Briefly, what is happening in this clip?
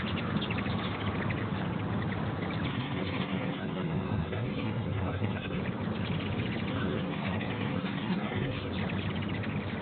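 Many hummingbirds flying around feeders: the steady buzzing hum of their wings, with many rapid high chittering calls over it.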